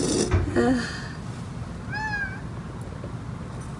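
A cat meows once about two seconds in, a single short rising-and-falling call.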